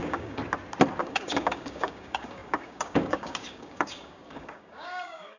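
Table tennis rally: the ball clicks off the rubber-covered rackets and the table in a quick, irregular string of sharp clicks for about four seconds. Near the end a voice calls out briefly.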